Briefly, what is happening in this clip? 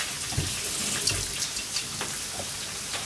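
Wiener sausages and garlic frying in oil in a pan.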